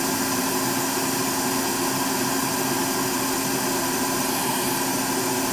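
Steady low electrical hum over an even hiss: the bench's background noise, with no beep or click from the meter.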